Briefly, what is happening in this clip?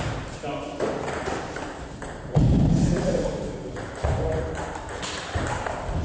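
Table tennis ball clicking off bats and the table in rallies, a quick run of sharp pings between pauses.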